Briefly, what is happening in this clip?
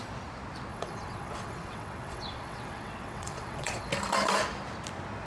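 Metal stunt scooter being slammed and forced against concrete while the rider strains the handlebar to bend and snap it: scattered sharp clanks and knocks.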